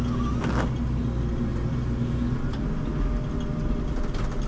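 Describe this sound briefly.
John Deere excavator's diesel engine running steadily, heard from inside the cab as the bucket digs and moves dirt and rock, with a few sharp knocks.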